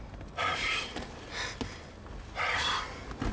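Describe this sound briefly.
A shaken man breathing hard and gasping.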